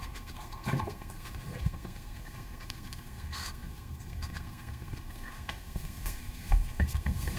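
Puppy licking and gnawing a rubber Kong toy stuffed with a lickable treat, the toy rubbing and knocking on a wooden floor. There are faint scattered clicks throughout and a cluster of louder knocks near the end.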